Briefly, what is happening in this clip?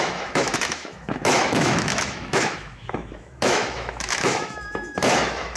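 Fireworks going off in quick succession.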